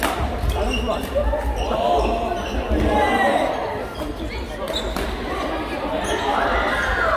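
Badminton rackets striking a shuttlecock during a doubles rally, sharp pops at uneven intervals, echoing in a large sports hall, with players' voices around them.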